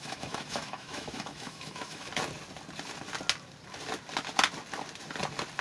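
Plastic wrapping and paper packaging of rice bags crinkling and rustling in a string of irregular small clicks and crackles as the bags are handled.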